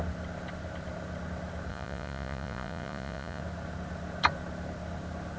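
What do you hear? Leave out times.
Small plane's piston engine idling, a steady low drone heard muffled inside the closed cockpit.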